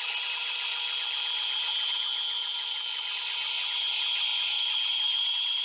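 Bandsaw resawing a board held in a sliding carriage: the blade cuts steadily through the wood over the saw's even running whine. The sound drops a little near the end as the cut finishes.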